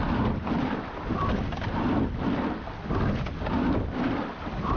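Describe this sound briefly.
Wind buffeting an action camera's microphone together with water rushing and splashing along a moving rowing boat's hull and oars. The noise swells and eases in a regular rhythm with the rowing strokes.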